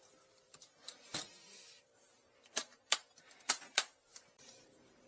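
Aluminium hard case knocked down on the floor, then its metal latches snapped open: four sharp clicks about two and a half to three and a half seconds in.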